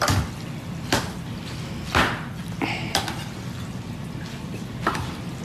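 Metal tongs tossing sauced spaghetti in a stainless steel roasting pan: about six sharp clicks and taps of the tongs against the pan and each other, spread out, the loudest about two seconds in, amid wet noodle sounds.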